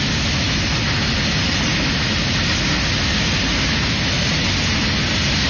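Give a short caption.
Freight wagons (BOXN open wagons and BRNA flat wagons) rolling past on the track: a loud, steady rush of wheels on rails.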